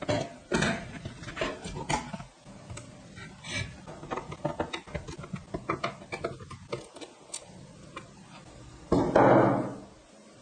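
Handling noises from assembly work: irregular small clicks and knocks of capacitors and parts being fitted inside the amplifier chassis. Near the end comes one louder clatter lasting under a second, as the metal front panel is handled on the wooden table.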